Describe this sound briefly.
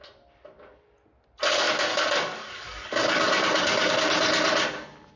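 Cordless impact driver hammering on a bolt on a gas-engine air compressor, in two bursts.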